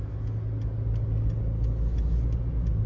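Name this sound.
car interior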